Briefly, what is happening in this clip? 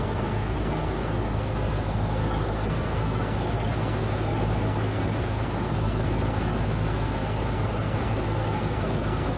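Cessna's piston engine and propeller droning steadily inside the cockpit, with air rushing over the cabin, while the plane flies the final approach to a runway.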